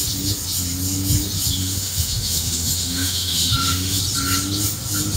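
Wild double-collared seedeaters (coleiro) singing faintly, with short whistled notes repeating about twice a second from about midway, over a steady chirring of insects.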